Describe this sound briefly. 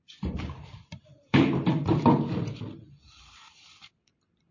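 Handling noises from preparing onions: rustling of dry onion skins and peels with a few knocks and thuds against plates.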